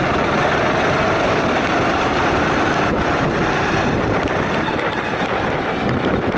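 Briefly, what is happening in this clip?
Onboard sound of a go-kart engine running hard, its pitch climbing as the kart accelerates along the straights and dropping off when it slows for the corners.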